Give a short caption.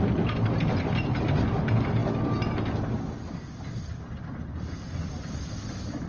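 Narrow-gauge steam locomotive working a train.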